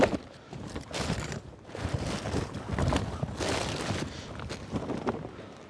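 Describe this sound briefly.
Rustling and scraping of a bag being handled and shaken out.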